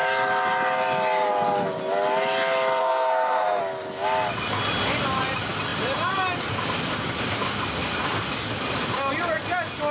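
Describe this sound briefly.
Steam locomotive whistle sounding two long blasts, one right after the other, each a steady chord; the train's running noise continues beneath, with voices after it.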